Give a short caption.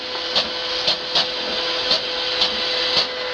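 Printer running.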